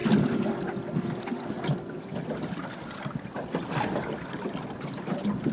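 Choppy sea water lapping and slapping irregularly against the hull of a small boat, with light wind.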